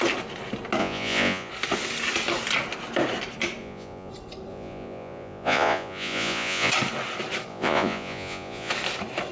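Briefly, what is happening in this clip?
A cardboard shipping box being opened by hand: packing tape torn and peeled off.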